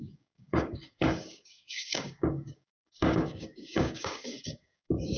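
Irregular knocks and taps on a desk or tabletop, about six over five seconds, each sharp and quickly fading.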